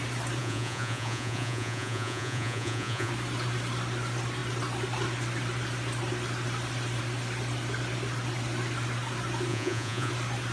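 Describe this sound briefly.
Quarantine aquarium's filtration running: a steady flow of circulating, splashing water over a constant low pump hum.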